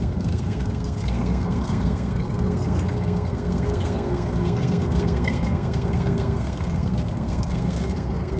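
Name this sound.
water tap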